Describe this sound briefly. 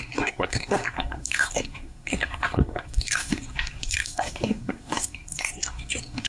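Close-miked mouth sounds of eating ice cream cake: spoonfuls being bitten, crunched and chewed.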